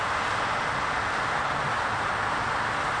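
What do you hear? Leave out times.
New Holland CR10.90 combine harvester cutting and threshing wheat, a steady machinery drone mixed with the engine of the John Deere tractor pulling a grain cart alongside.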